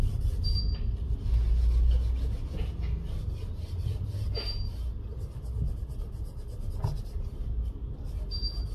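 Paper tissue rubbing over the glass back of a Google Pixel 4 XL phone as it is wiped clean.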